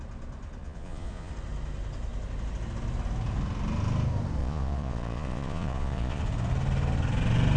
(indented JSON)
{
  "title": "Querceta LU, Italy - Building of the new bicycle lane",
  "date": "2017-03-30 09:43:00",
  "description": "Crossroad sounds and the building of the new bicycle lane connecting Querceta to Forte dei Marmi, right under my windows.\nRecorded with a Tascam DR-05",
  "latitude": "43.97",
  "longitude": "10.19",
  "altitude": "6",
  "timezone": "Europe/Rome"
}